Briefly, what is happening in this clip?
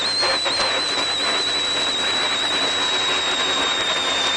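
Inside a Citroën World Rally Car at speed on gravel: a high, thin whine that slowly falls in pitch, over a loud steady hiss of tyre and gravel noise with scattered ticks.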